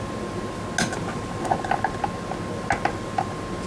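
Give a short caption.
Scattered small clicks and taps as the machined aluminium case of a camera and its circuit board are handled and eased apart.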